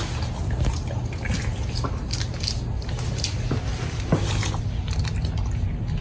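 Dog chewing and gnawing a fabric plush toy: irregular soft chewing and crunching noises, with a few sharper clicks.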